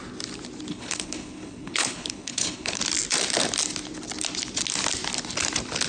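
Foil wrapper of a Panini Select baseball card pack being torn open and crinkled by hand. A single click at the start, then a run of sharp crackles from about one and a half seconds in.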